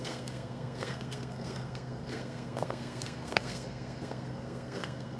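Steady low hum with scattered faint clicks, the sharpest about three and a half seconds in.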